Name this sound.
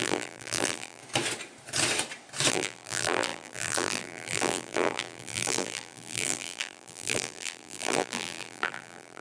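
knife chopping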